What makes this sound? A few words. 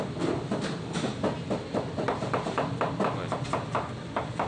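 knife chopping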